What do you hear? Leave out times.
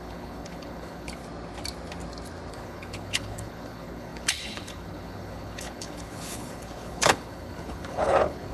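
Hands plugging wiring-harness connectors together and handling a car stereo head unit: scattered plastic clicks, knocks and rustles.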